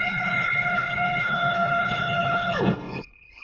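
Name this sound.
crickets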